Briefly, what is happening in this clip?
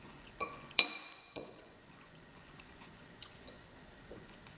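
Metal fork clinking on tableware as food is scooped.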